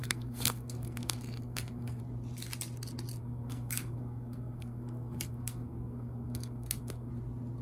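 Crinkling and clicking of a strip of sealed plastic bags of square resin diamonds being handled and slid along. The sharp clicks come scattered, the loudest in the first second.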